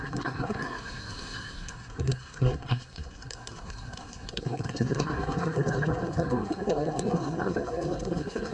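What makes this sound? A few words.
diver breathing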